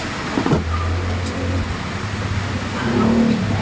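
A single sharp click of a small metal part or tool set down on the workbench about three-quarters of a second in, over a low motor hum that rises again near the end.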